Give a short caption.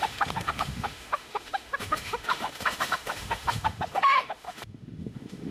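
Rooster clucking in a rapid string of short clucks.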